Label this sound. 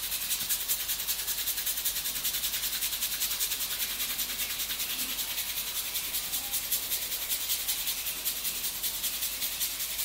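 head massage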